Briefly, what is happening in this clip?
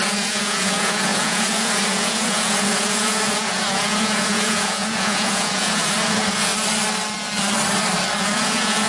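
A pack of motocross bikes racing, many engines revving and changing pitch at once in a dense, wavering drone.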